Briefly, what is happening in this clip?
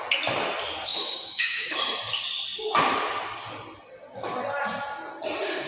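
Badminton rally in a large indoor hall: sharp racket strikes on the shuttlecock several times, with voices of players and spectators in between.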